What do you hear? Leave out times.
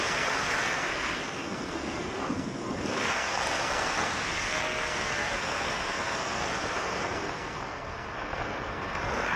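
Wind rushing over the camera microphone during a tandem skydive under an open parachute, a dense steady noise.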